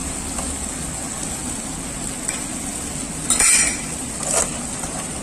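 Small medu vadai frying in oil in a miniature clay pot, a steady faint sizzle. A small metal spoon gives a sharp clink as it lifts a vadai out, about three and a half seconds in, and a lighter clink follows a second later.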